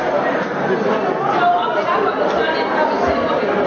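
Many people talking at once in a large room: steady crowd chatter with no single voice standing out.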